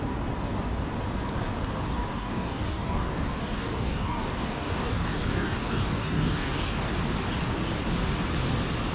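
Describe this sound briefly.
Steady outdoor city background noise: a low rumble of distant traffic with an even hiss, and no distinct events.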